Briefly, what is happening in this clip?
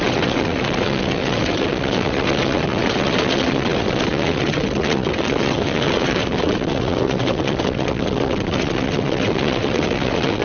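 Motorcycle riding at speed, with heavy wind rush on the microphone and the engine underneath.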